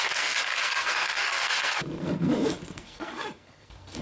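Dry, continuous rustling and scraping from hands handling things, loud for about two seconds and then cut off suddenly, followed by fainter bumps and rustles that die away.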